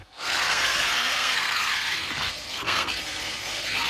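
A loud, steady hiss, starting about half a second in after a short burst, with the level wavering slightly.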